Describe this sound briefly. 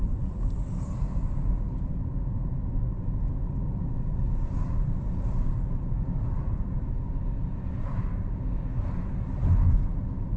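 Steady low road and engine rumble of a moving car heard from inside the cabin.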